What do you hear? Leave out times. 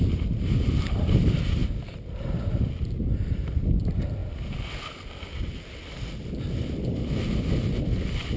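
Wind buffeting the camera microphone.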